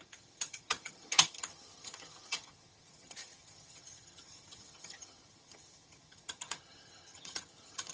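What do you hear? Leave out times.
Sharp, irregular small clicks as an X-Acto knife blade is slid under the melted-plastic rivets that hold a climate-control faceplate to its circuit board and levers them up, the rivet heads popping away one after another.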